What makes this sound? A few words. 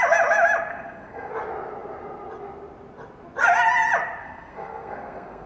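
coyote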